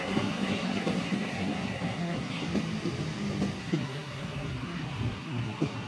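Sydney Trains Waratah (A set) double-deck electric train rolling along the platform. A steady set of traction-motor tones falls slowly in pitch as the train slows to stop at the station.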